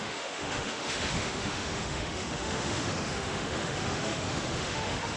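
Muddy floodwater rushing fast over the ground in a steady, unbroken rush.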